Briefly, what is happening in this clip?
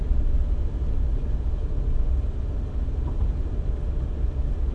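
Steady low rumble of a Maruti Alto car cruising at speed, heard from inside the cabin: engine, tyre and road noise with no distinct events.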